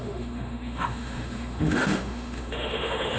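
Low steady background hum with a small knock at the start and a brief rustling noise about one and a half seconds in, handling noise from the phone filming the tank; a faint steady hiss, like running water, comes in about two and a half seconds in.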